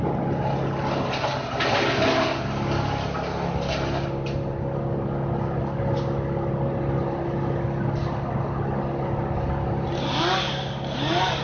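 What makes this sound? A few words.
engine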